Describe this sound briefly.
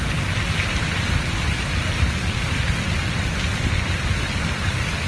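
Water fountain splashing: a steady, even rush of falling water that does not change.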